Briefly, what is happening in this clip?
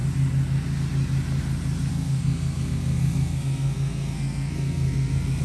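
An engine running steadily at a constant speed: a low, evenly pulsing hum that does not change.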